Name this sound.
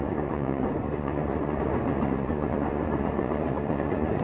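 train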